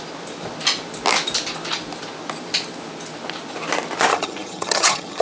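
Spyderco Manix 2 folding knife cutting the tape on a small cardboard box, with scattered sharp clicks and taps as the blade and box are handled; the loudest come about a second and a half and about three and a half seconds in, and a short scraping rasp follows near the end.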